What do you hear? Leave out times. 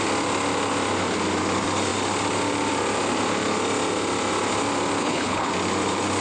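Unimat track tamping machine working: its engine and hydraulics run loud and steady while the vibrating tamping tines are driven into the ballast to pack it under the sleepers.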